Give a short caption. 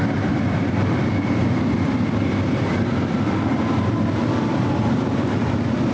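Several Harley-Davidson police motorcycles with V-twin engines running together at low speed, a steady dense rumble.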